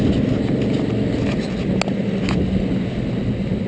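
Evinrude 135 H.O. E-TEC two-stroke outboard running steadily under way, with water rushing along the hull. A sharp click comes about two seconds in, and a fainter one half a second later.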